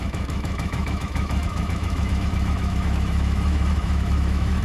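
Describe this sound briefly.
Honda CBF600 inline-four motorcycle engine idling just after a cold start, run with the radiator cap off to circulate fresh coolant and bleed air from the cooling system.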